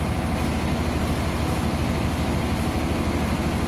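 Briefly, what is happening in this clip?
Large sawmill band saw running with a steady, loud machine noise.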